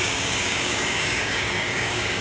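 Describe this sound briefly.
Small electric motor buzzing steadily.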